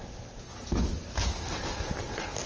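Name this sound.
book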